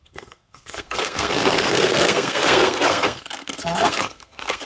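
Latex modelling balloons rubbing against each other and against the hands as a balloon fish is handled and adjusted. A dense squeaky rubbing noise lasts about two and a half seconds and dies away near the end.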